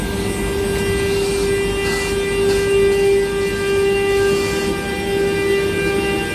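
Pair of Br 185 electric locomotives moving slowly, their electrical equipment giving a steady whine: one strong mid-pitched tone with fainter higher tones above it, over a low rumble.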